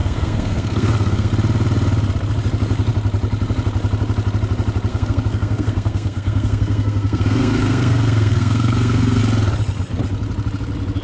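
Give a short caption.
Honda sport ATV's single-cylinder four-stroke engine running at low speed as the quad crawls over roots, the engine note rising and falling as the throttle is opened and eased several times.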